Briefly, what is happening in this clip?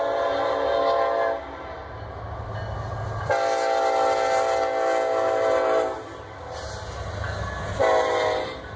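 Union Pacific diesel freight locomotives sounding their horn for a road crossing: long, long, short, long.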